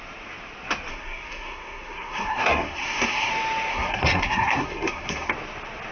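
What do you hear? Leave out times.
Mercedes-Benz Citaro G articulated bus slowing to a stop.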